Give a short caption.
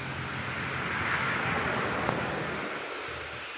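Motor vehicles driving past.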